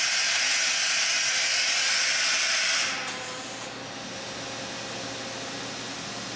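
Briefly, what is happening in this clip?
1986 Kuraki KV-1000 vertical machining center running a program: a steady machine hum, with a few short high whines and clicks.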